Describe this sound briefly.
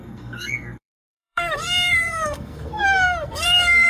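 Kittens meowing. First come three faint, short, high mews from a very young kitten. After a brief break there is a run of about six loud meows that rise and fall in pitch.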